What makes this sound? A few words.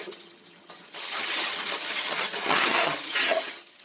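plastic wrap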